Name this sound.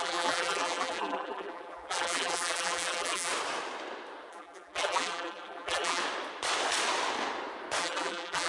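shotgun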